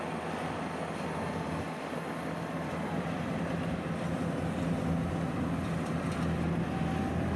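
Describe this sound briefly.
Rice combine harvester running while cutting and threshing a rice crop.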